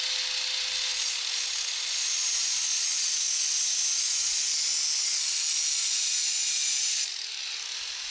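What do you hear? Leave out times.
Corded power tool cutting through the steel wire of a cattle panel.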